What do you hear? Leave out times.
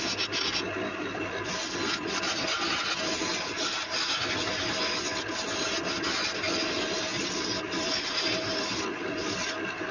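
A turning gouge cutting a spinning wet elm blank on a wood lathe: a continuous shearing, rasping hiss of shavings coming off the wood, over a faint steady hum.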